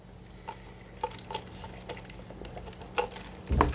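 Someone sipping Coke from a lidded fast-food cup, with a few faint small clicks, then a low thump near the end.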